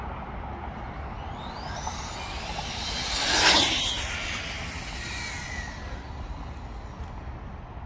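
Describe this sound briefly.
Kyosho GT2-E RC car driving, its motor whining up in pitch as it accelerates.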